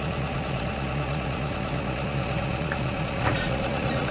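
Tractor engine running steadily under light load, heard from inside the cab as the tractor drives itself along a guidance line.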